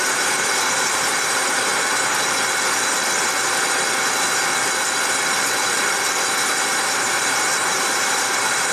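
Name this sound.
metal lathe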